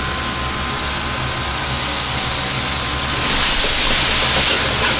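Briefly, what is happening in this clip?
Liver, pork belly and cabbage sizzling in a wok over a high gas flame while a metal ladle stirs and tosses them, scraping and knocking against the wok.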